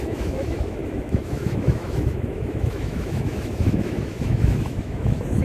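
Wind buffeting the microphone: a low, uneven rumble that rises and falls in gusts.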